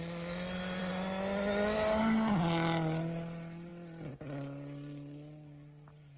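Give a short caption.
Rally cars speeding past on a gravel stage, one after another.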